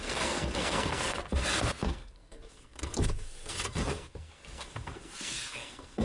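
A large corrugated cardboard shipping box being lifted and slid off a boxed set: cardboard scraping and rubbing against cardboard, with a few sharp knocks, the loudest near the end.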